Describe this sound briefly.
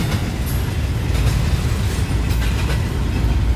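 Double-stack intermodal container train rolling past: a steady low rumble of the well cars' steel wheels on the rails, with scattered brief high squeals and clicks.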